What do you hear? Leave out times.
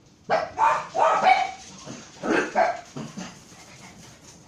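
A dog barking.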